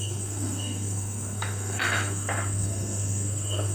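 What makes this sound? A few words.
hand mixing flour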